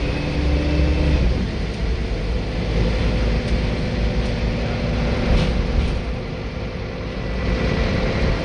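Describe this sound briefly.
Scania K230UB single-deck bus's engine running as the bus drives, heard from inside the rear of the saloon, with road and body noise.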